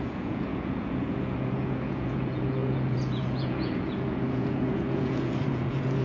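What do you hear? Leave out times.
A steady low engine hum at an even pitch.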